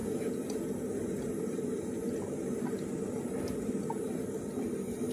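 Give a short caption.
Water running steadily into a bathtub.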